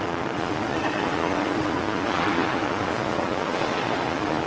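Steady outdoor stadium background noise with faint, indistinct distant voices and a low steady hum.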